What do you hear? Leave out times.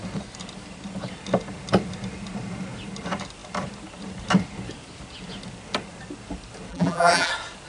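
Irregular knocks, clicks and scrapes of wood and metal as the new transom board and its clamps are handled and set on the boat.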